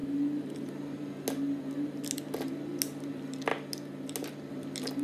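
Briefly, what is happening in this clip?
Utility knife blade slicing thin pieces off a bar of translucent soap, giving irregular sharp clicks and snaps as the blade passes through, over a faint steady hum.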